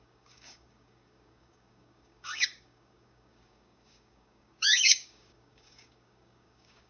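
A cockatiel gives two loud, harsh calls a little over two seconds apart, the second longer, after a faint call about half a second in. A steady low hum runs underneath.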